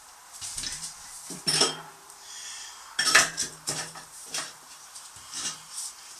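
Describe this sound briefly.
Irregular metallic clicks and clinks of a ratchet strap's metal ratchet buckle and a stainless steel flue pipe being worked by hand, as the strap is tightened to squeeze the pipe's end narrower.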